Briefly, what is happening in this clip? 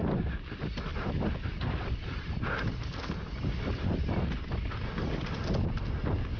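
Mountain bike descending a dirt singletrack at speed: heavy wind buffeting the microphone over the rumble of knobby tyres on dirt, with frequent short knocks and rattles from the bike's chain and frame over bumps.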